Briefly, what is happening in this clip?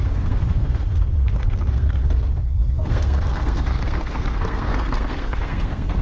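Wind rumbling over a GoPro action camera's microphone during a mountain-bike descent, mixed with the hiss and clatter of tyres and bike over a rough trail.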